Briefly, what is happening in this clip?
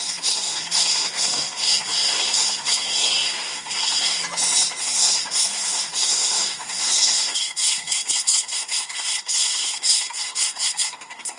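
Rapid scraping and rasping strokes on wood, like hand filing or sanding, kept up with a few short pauses.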